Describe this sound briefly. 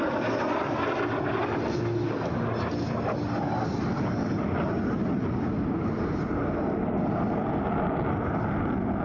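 F-35A Lightning II jet, its Pratt & Whitney F135 afterburning turbofan running loud and steady as it flies past.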